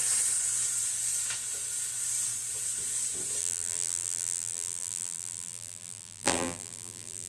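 Steak sizzling in a nonstick skillet, the sizzle fading as the pan is lifted off the burner and tossed. About six and a half seconds in, one sharp knock as the pan is set back down on the glass-top stove.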